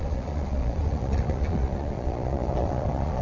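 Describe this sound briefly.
Car running at low speed, a steady low rumble that does not rise or fall.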